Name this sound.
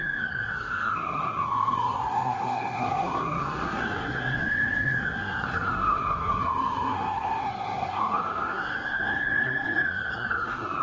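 siren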